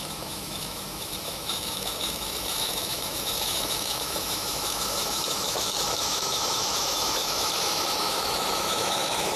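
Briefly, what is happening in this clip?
Live-steam Roundhouse Fowler garden-railway locomotive hissing steam as it hauls its train past. It has no chuffer fitted, so its exhaust is a steady hiss rather than a beat.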